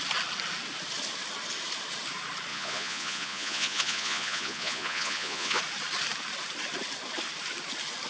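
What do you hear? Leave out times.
Steady hiss of outdoor forest ambience with scattered light clicks and crackles throughout.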